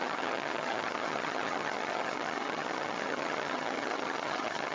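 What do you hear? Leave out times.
Steady helicopter noise heard from on board: rotor and engine running without a break, with a thin steady high whine over it.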